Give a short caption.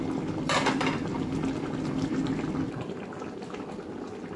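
A spatula scraping and knocking against a cast iron pan as a thick mutton curry is stirred: irregular clicks and scrapes.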